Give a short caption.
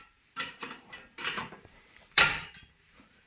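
Steel exhaust springs on a snowmobile's exhaust joint being worked off by gloved hands: irregular metal clinks, jangles and short scrapes.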